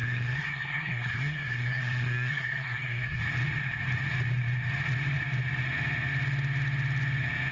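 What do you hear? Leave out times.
Drag-race Chevy LUV truck's engine idling loud with a choppy, uneven beat, heard from inside the cab.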